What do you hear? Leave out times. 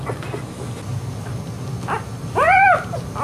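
A newborn boxer puppy whimpering.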